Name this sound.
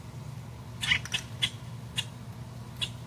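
grackle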